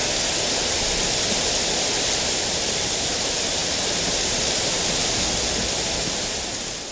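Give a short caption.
Data-driven weather sonification: rain sounds whose amount follows the rainfall data, over a softer wind.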